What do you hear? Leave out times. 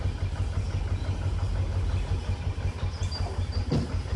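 Tow truck engine running with a steady low, pulsing throb, with a few sharp clicks over it.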